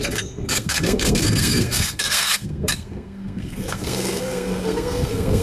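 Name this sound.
electric motor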